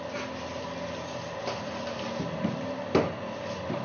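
Heavy carved rosewood daybed parts being handled and fitted together, with a single sharp wooden knock about three seconds in as a piece is set into place.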